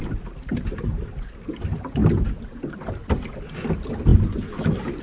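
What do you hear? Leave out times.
Small waves lapping and sloshing around a camera held at the sea surface. The sound comes in irregular low, rumbling surges with small splashes and some wind on the microphone.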